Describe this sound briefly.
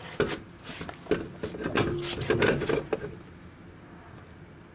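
An alloy wheel is fitted back onto the wheel studs.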